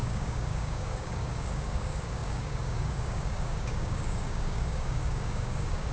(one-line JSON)
{"title": "Ascolto il tuo cuore, città. I listen to your heart, city. Several chapters **SCROLL DOWN FOR ALL RECORDINGS** - Easter Stille Nacht 433 in the time of COVID19 Soundscape", "date": "2020-04-13 03:34:00", "description": "\"Easter Stille Nacht 4'33\" in the time of COVID19\" Soundscape\nChapter LXIII of Ascolto il tuo cuore, città. I listen to your heart, city\nMonday April 13th 2020. Fixed position on an internal terrace at San Salvario district Turin, thirty four days after emergency disposition due to the epidemic of COVID19.\nStart at 3:34 a.m. end at 3:39 a.m. duration of recording 4’33”", "latitude": "45.06", "longitude": "7.69", "altitude": "245", "timezone": "Europe/Rome"}